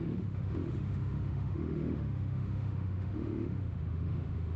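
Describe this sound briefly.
Dirt bike engine running at low speed under the rider, with the pitch lifting in short throttle blips several times.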